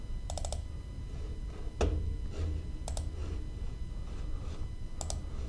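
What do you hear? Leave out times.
Computer mouse clicking.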